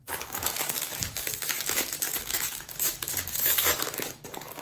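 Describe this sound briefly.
Crinkling of a Lego minifigure blind-bag packet being squeezed in the hands and opened.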